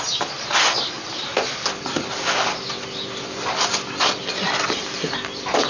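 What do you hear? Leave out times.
Hands working bread dough on a cloth: a run of soft pats, taps and knocks as the dough is pinched off into balls and shaped.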